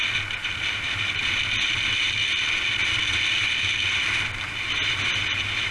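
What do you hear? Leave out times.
Steady wind rush and tyre roar from a cross-country mountain bike descending a road at speed, with a steady high hum over a low rumble.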